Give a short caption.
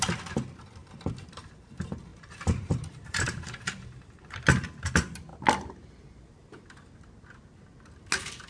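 Insulated copper wires being pushed and pulled through metal electrical boxes and conduit: irregular clicks, taps and scraping rustles of wire against steel.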